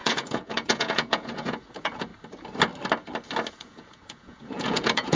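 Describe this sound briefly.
Steel roller chains clinking and rattling against sprockets and the metal drive box as they are threaded on by hand, in irregular bursts with short pauses.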